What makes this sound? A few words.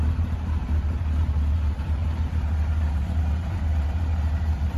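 motorcycle engine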